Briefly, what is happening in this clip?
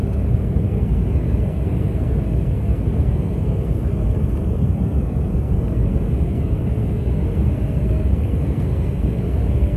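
Steady noise of engines and rushing air inside a jet airliner's cabin on final approach. Even and unbroken, mostly low in pitch.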